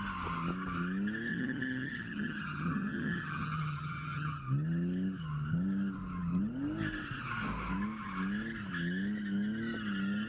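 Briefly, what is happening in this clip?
BMW E36 engine revving up and down again and again while the tyres squeal without a break as the car drifts. Heard from inside the cabin.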